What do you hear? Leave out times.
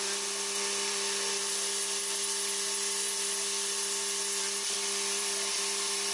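Electric rotary polisher running with a steady whine as it buffs aluminium checker plate, the sound sped up along with the footage.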